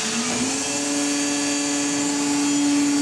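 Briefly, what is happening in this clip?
Router spindle of a Wadkin UX CNC machining centre running, with a steady high whine over a loud hiss while cutting wood.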